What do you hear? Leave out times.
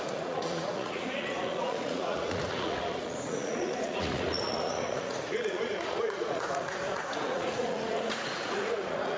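Table tennis balls clicking off bats and tables, many short irregular hits from several tables at once, over steady indistinct chatter in a large sports hall.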